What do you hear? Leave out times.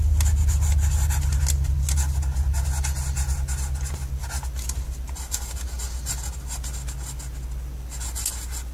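Pencil scratching across brown paper in short, irregular strokes while cursive is written by hand.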